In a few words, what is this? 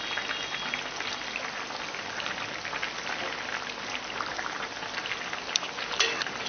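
boiling curry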